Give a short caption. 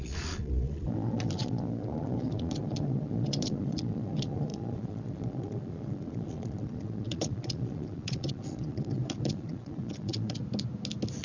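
Soft, irregular clicks of plastic calculator keys being tapped as numbers are added up.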